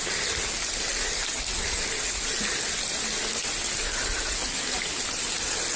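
Steady rain falling: an even hiss with scattered individual drops ticking.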